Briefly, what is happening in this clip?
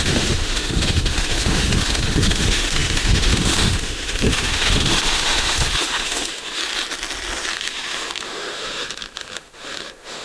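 Wind buffeting the microphone of a bicycle-mounted camera while the bike is ridden over snow.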